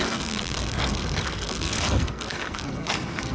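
Irregular rustling and crackling with scattered light knocks, typical of handling noise on a handheld camera's microphone as it is carried and turned while walking.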